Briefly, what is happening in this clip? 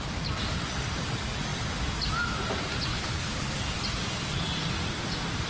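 Steady background hiss and low rumble with faint, scattered short bird chirps.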